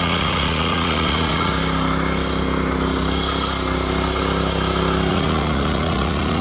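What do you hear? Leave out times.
7.5 HP petrol engine of a mini tiller running steadily at an even speed.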